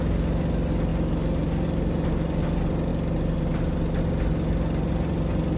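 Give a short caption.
A boat's motor running steadily at one constant speed, a continuous drone that never changes pitch.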